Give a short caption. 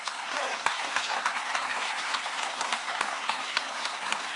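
Audience applauding.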